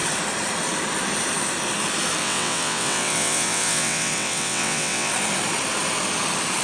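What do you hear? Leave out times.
Oxy-fuel cutting/heating torch flame hissing steadily as it heats a stainless steel rod for bending.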